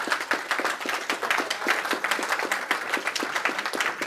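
Audience applauding: many people clapping at the end of a lecture.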